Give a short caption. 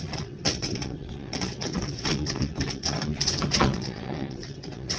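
A ferret tussling with and biting a vacuum cleaner's hose on carpet.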